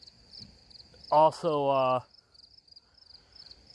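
Crickets chirping steadily in a high pulsing trill, about three pulses a second, with a man's voice breaking in briefly for a word or two about one and a half seconds in.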